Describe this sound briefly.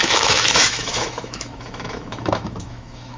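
Plastic wrapping crinkling and rustling as it is handled.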